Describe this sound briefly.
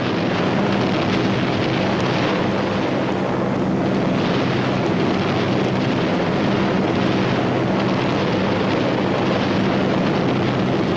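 Steady, unbroken drone of aircraft engines, low and even in level throughout.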